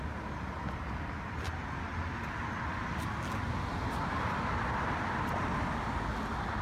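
Street traffic noise, with a vehicle's sound swelling gradually through the middle of the clip. A few faint clicks sit on top.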